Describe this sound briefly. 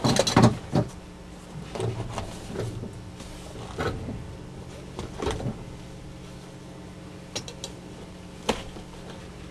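Handling noises as a vinyl-coated nylon awning flap is rolled around an aluminium spreader bar and bungeed in place: scattered rustles and knocks.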